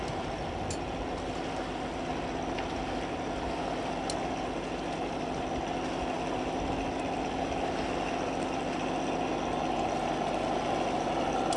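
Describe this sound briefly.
Simulated V8 engine sound from the sound module of a 1/10-scale Traxxas TRX-4 RC crawler, a steady idle that grows louder.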